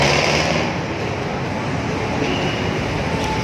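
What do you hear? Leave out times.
Busy city road traffic: a steady wash of engine and tyre noise.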